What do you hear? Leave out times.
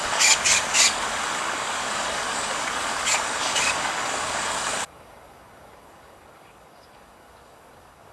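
Steady splashing of a fountain.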